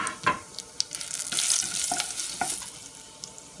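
A spoon stirring ground spices in a hot metal saucepan: a few sharp clinks against the pan in the first second, then a soft sizzle.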